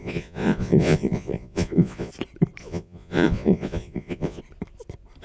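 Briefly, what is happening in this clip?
A man stifling a laughing fit.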